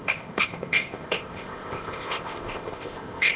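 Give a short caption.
Metal cooking utensils clanging against a pan: irregular clusters of sharp, ringing strikes.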